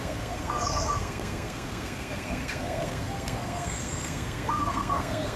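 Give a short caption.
Wild birds calling.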